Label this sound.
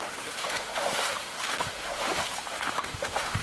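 swimmer splashing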